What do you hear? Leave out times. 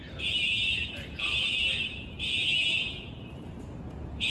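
Simplex TrueAlert horn strobes sounding the temporal-3 evacuation signal of a fire alarm system.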